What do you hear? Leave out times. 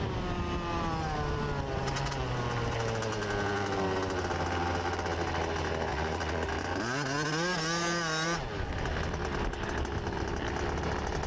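Motocross bike engine heard close up from the handlebars while riding, revving up and down through the gears, with the throttle snapped shut and reopened a few times.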